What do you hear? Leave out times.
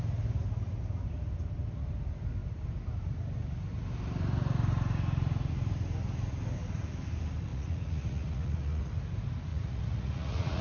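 Road traffic.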